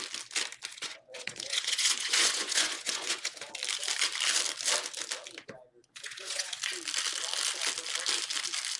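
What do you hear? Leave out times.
Foil-wrapped baseball card packs being handled and shifted in a stack, a loud crinkling and rustling of the foil wrappers that comes in long stretches with brief pauses.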